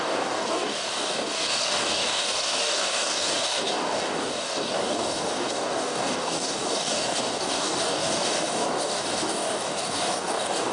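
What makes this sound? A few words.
jet aircraft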